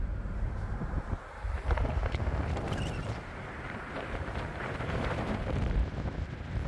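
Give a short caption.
1975 Pontiac Grand LeMans on the move: wind rushing over the microphone, with road and engine noise underneath.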